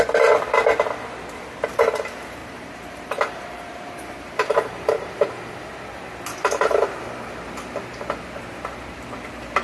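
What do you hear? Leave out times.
Glass jar and utensil clinking and knocking against a saucepan.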